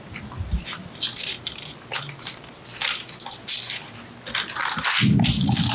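Papers rustling and being handled close to a microphone: a scatter of short crinkles, louder and fuller about five seconds in.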